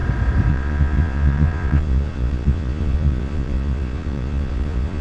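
A railroad locomotive air horn holding a steady multi-note chord, which cuts off about one and a half seconds in, over a continuous low rumble.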